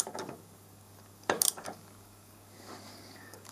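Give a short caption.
Hand tools clicking and clinking on a motorcycle's steering stem nuts as the top nut is tightened against a C-spanner holding the bottom nut, bringing it round to line up with the lock washer tabs.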